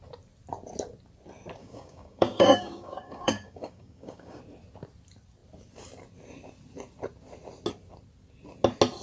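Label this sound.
spoon and bowl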